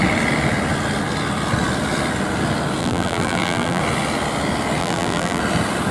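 Motors of several wooden fishing boats running steadily as they head out to sea, mixed with sea and wind noise.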